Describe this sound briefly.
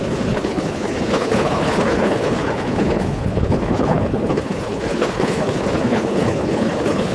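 Intermodal freight train of truck trailers on flatcars rolling past close by, its wheels clattering steadily over the rails with a loud, continuous rumble.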